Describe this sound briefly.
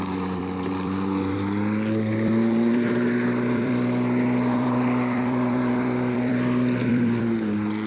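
Homelite UT13124 20-inch electric lawnmower running.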